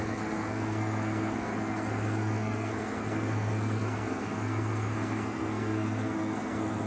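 OXBO self-propelled green bean harvester running steadily: the diesel engine and picking machinery make a constant, even drone with a deep hum underneath.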